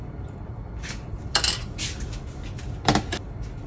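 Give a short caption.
Kitchen handling sounds: a few light clicks and clatters.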